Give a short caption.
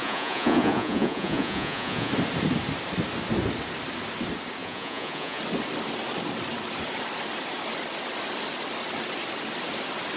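Heavy thunderstorm rain falling steadily.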